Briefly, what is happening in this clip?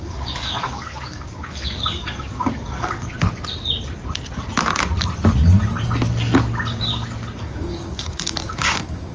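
Cracked phone screen glass crunching and crackling as a shattered iPhone front panel is handled and pried apart.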